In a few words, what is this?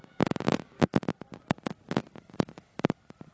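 clapping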